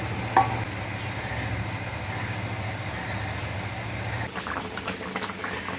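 A steady low hum with a short knock under half a second in, then from about two-thirds of the way through the fish curry bubbling at the boil in a wide metal pot.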